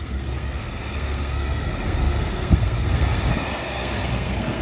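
Ford Ranger Raptor pickup engine running under load as the trucks crawl up a sandy off-road track: a steady low rumble, with a couple of short thumps.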